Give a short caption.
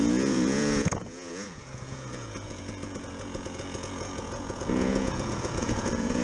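Off-road dirt bike engine running under load, its pitch rising and falling with the throttle.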